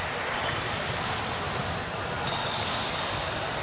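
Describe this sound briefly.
Volleyball being played in a large sports hall: the ball is struck and hits the floor among players' and spectators' voices.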